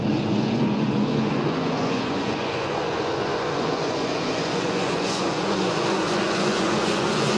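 Pack of Grand Prix racing hydroplanes running at speed, their engines a steady drone that grows slowly louder towards the end.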